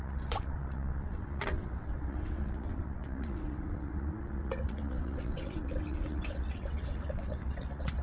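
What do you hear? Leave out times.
Liquid poured from a glass bottle into a small metal kettle.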